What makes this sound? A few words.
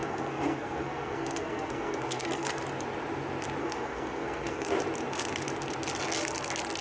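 plastic wrapper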